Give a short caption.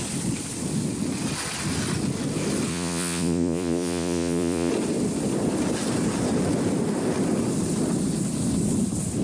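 Skis sliding over cold packed snow with a steady scraping hiss, mixed with wind rushing over the microphone.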